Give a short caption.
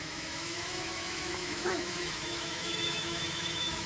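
DJI Mini 2 quadcopter hovering, its propellers giving a steady whir whose pitch wavers slightly.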